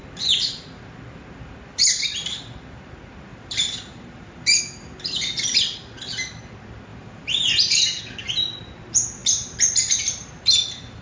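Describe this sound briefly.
Peach-faced lovebirds chirping: short, sharp, high-pitched chirps, often two or three in quick succession, repeated irregularly with brief pauses between.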